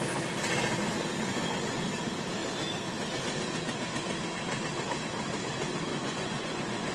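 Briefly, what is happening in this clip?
Union Pacific coal train's loaded coal cars rolling across a steel girder railroad bridge.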